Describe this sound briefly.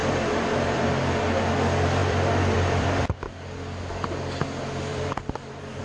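Steady machine hum.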